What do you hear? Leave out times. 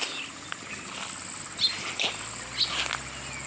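Farm animals calling off and on.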